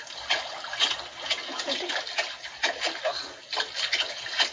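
Sea water splashing and lapping around a small boat, in an uneven run of small splashes.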